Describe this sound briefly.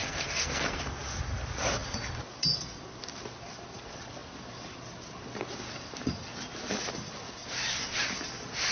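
Carport canvas cover rustling while metal frame tubes are slid through it and joined.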